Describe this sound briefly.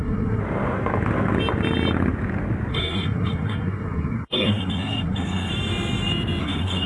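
Many motorcycles riding together in a mass ride, engines running with revs rising and falling now and then, and occasional horn toots.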